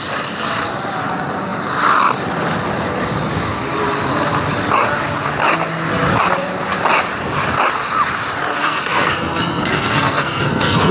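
Hockey skate blades gliding and scraping on rink ice under a steady rushing noise. In the middle come five sharp blade scrapes, one about every three-quarters of a second, as the skater takes strides.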